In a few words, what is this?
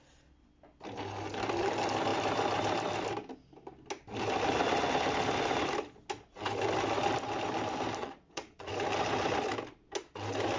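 sewing machine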